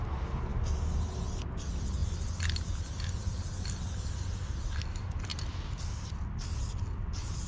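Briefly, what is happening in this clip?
Aerosol spray paint can hissing in bursts of varying length.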